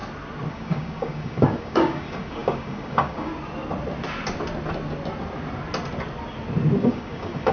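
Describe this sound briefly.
Scattered clicks and knocks of a plastic housing being pushed and worked into place inside a refrigerator compartment, its two clips being fitted into their holes.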